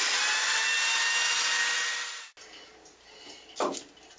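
Biscuit joiner running and cutting a slot in a wooden board, a whining motor over dense cutting noise that stops abruptly about halfway through. A single sharp knock follows near the end.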